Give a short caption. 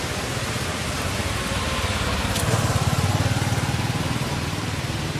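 Light rain falling steadily on forest foliage, an even hiss.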